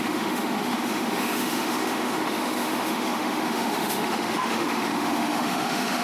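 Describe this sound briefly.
Farm tractor's diesel engine idling steadily, with a few short knocks heard over it.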